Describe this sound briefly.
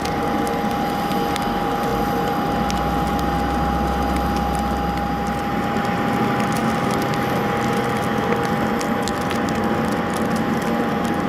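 Jet engines of a rear-engined regional jet at takeoff power on its takeoff roll along a snowy runway, a loud even roar.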